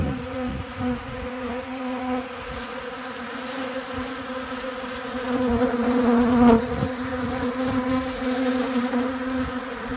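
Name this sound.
bees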